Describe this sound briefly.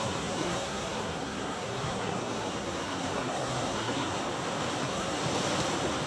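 Ocean surf washing and breaking against granite rocks along the shore: a continuous rush of churning water that swells and ebbs a little, with wind buffeting the microphone.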